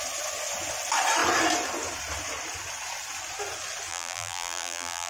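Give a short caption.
Steady hiss of masala cooking in a hot kadhai over a raised gas flame.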